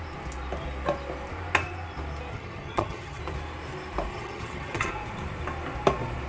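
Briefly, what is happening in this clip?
Wooden spatula stirring and scraping black beans, garlic and long green chilies frying in oil in a stainless steel pan, with scattered sharp taps of the spatula on the pan.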